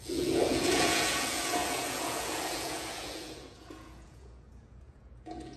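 Sensor-operated flushometer valve flushing a Kohler Kingston Ultra wall-hung toilet bowl: a sudden loud rush of water just after the start, fading away over about three seconds. A quieter rush with a faint whine starts near the end.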